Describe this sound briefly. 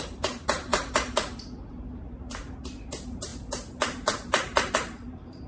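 Screwdriver worked against a small metal part of a slingshot rifle.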